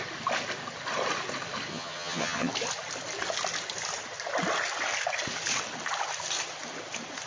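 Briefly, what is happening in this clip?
Irregular water splashing and trickling: a run of short, uneven splashes and drips.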